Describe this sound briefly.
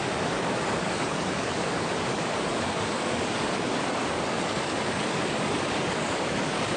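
Water rushing down small waterfalls and cascades over moss-covered rocks: a steady, even rush with no breaks.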